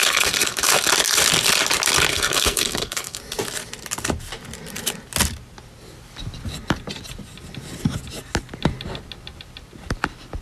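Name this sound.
card pack wrappers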